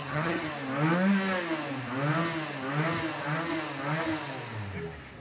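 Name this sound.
motorcycle engine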